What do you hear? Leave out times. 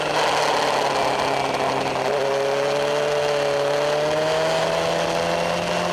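Suzuki GSX-R750 K5 sport bike's inline-four engine, heard from the onboard camera on the bike, at speed on a race track with wind rushing over the microphone.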